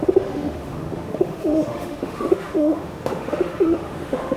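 Domestic pigeon cooing: a run of short, low coos, about two a second.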